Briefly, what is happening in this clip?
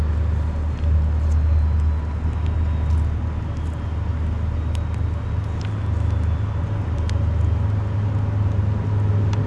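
Wood fire crackling under cooking pots.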